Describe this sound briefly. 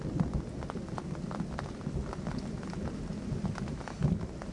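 Thunder rumbling low and slowly dying away, with rain falling and single drops ticking close to the microphone.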